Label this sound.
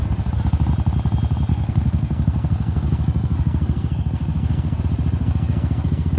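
motorcycle engine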